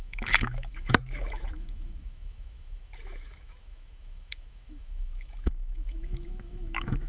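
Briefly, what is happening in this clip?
Muffled water sloshing and gurgling around a half-submerged camera housing on the side of a small boat, over a steady low rumble.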